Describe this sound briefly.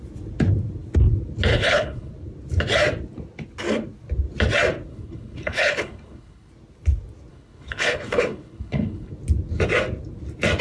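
Kitchen knife slicing through artichoke hearts on a bamboo cutting board.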